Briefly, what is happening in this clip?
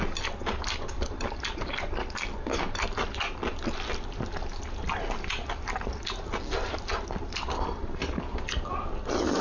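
Close-miked eating of wide flat mianpi noodles.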